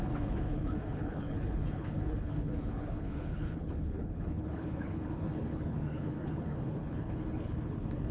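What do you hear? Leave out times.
Busy market street ambience: background chatter of many voices over a steady low mechanical hum.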